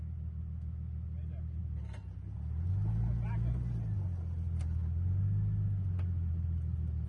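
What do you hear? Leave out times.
Rock-crawling buggy's engine idling and being revved in short blips as it climbs over a rock ledge on big tires, the revs rising and falling again and again. A burst of revs comes early.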